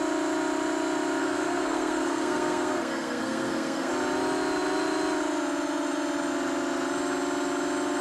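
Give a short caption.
EMAX RS2206 2300KV brushless motor spinning a propeller at high speed, a loud steady whine.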